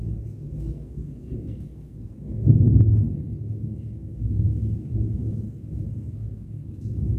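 Thunder rolling: a long low rumble that surges loudest about two and a half seconds in, then keeps rolling in smaller swells.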